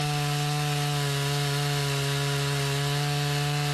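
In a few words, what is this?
chainsaw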